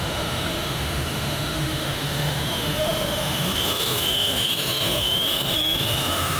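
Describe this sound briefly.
Electric motor and propeller of a small RC foam aerobatic plane whining steadily while it hangs on its prop close by. The whine fades as it flies away.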